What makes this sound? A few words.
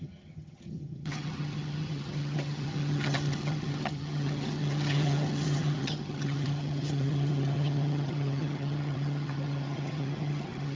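motor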